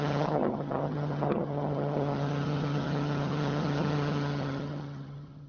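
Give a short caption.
Motorboat engine running at a steady pitch, with wind and water rushing past.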